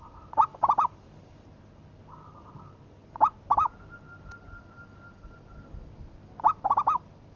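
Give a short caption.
Zebra dove (perkutut) cooing.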